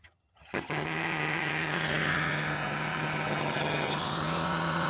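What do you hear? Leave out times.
Thermal fogging machine's pulse-jet engine running.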